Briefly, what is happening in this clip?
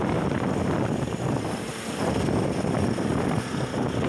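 Motorboat running at speed while towing a banana boat, its engine noise mixed with wind buffeting the microphone and water churning in the wake; steady throughout.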